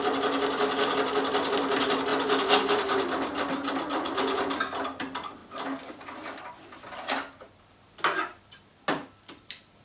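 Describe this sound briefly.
Domestic electric sewing machine running steadily at an even pace while stitching a line of shirring.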